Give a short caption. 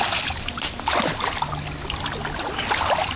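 Water splashing and dribbling in irregular bursts as a person moves about in shallow, muddy water.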